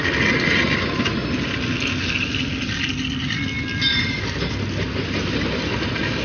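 Battery-powered toy trains running on plastic track, their small motors and wheels making a steady whirring rattle.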